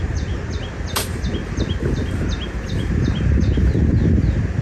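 A bird calling a steady series of short, falling chirps, about two to three a second, over wind rumbling on the microphone. One sharp click sounds about a second in.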